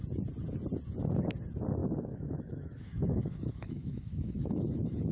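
Wind buffeting the microphone outdoors: an uneven low rumble that swells and fades in gusts, with a couple of faint clicks.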